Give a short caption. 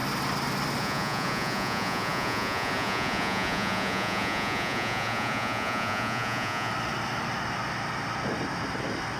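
New Holland TC56 combine harvester running as it harvests rye, a steady diesel engine drone with machinery noise.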